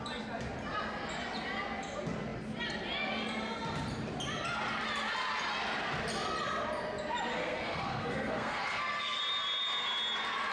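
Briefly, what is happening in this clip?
Volleyball rally in a reverberant gym: sharp hits on the ball, sneakers squeaking on the hardwood, and players calling and shouting.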